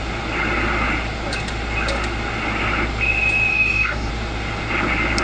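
Receiver hiss and static from an Icom IC-746Pro being tuned across the 40-metre band in lower sideband, with faint, garbled snatches of sideband signals. A steady whistling tone sounds for just under a second a little past two and a half seconds in. The band is nearly empty in poor conditions.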